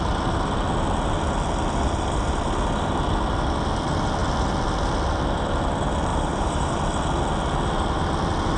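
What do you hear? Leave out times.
Paramotor trike's engine and propeller running steadily at cruise power in flight, with no change in pitch.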